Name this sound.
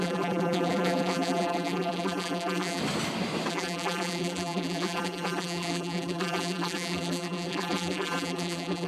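freight train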